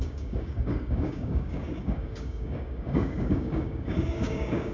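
Yokohama Municipal Subway 3000S train running, heard inside the passenger car: a steady low rumble of wheels on rail with scattered clicks and knocks. A steady hum comes in about three and a half seconds in.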